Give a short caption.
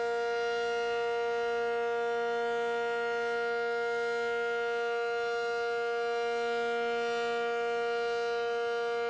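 ACA Cyclone 125 outdoor warning siren wailing loudly at a steady pitch, sounding for a routine siren test.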